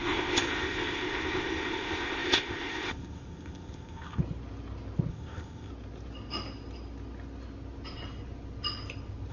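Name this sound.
electric kettle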